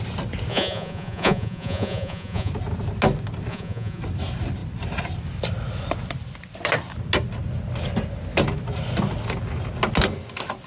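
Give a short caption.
A handful of sharp clicks and knocks as hands work cables and plastic parts inside a Dell desktop tower.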